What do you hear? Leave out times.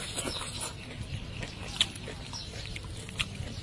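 Close-up eating sounds: wet chewing and lip smacking as a fried fish is eaten, with a few sharper clicks scattered through, over a low steady hum.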